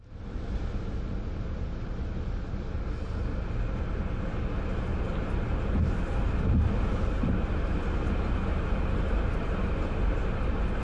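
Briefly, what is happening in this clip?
Steady low rumble of city traffic around a car stopped in traffic, with a few short dull thumps.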